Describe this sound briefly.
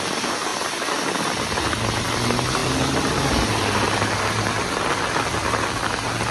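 Heavy downpour: a steady hiss of rain falling and splashing.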